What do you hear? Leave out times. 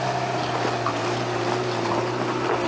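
Suzuki Samurai's four-cylinder engine crawling up a rocky hill in low gear, revs rising and falling as it works over the rocks, growing steadily louder as it comes closer.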